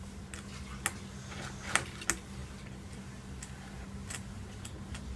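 Small plastic toy parts clicking and snapping as they are handled and fitted together: scattered sharp clicks, the loudest right at the start and a pair about one and a half seconds in, over a faint steady low hum.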